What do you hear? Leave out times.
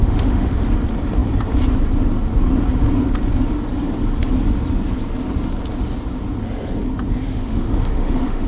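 Wind rumble on a handlebar-mounted action camera and the bicycle rolling on asphalt while climbing, with a steady low hum throughout.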